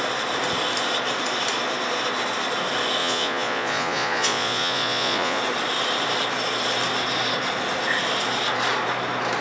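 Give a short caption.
Small servo motors of a robotic cooking arm whining as it moves its stirrer in the pot, the whine starting and stopping with the arm's movements, over a steady hiss.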